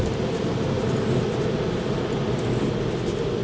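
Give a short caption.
Steady road and tyre noise inside the cabin of a Tesla Model 3, an electric car, driving on a rain-wet road.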